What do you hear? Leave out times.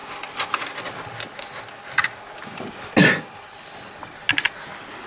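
Scattered small clicks and taps of handling.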